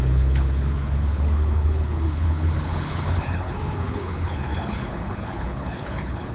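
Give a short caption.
Street traffic.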